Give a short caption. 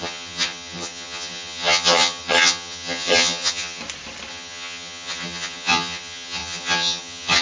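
Turkey bacon sizzling on a cast iron Dutch oven lid used as a griddle.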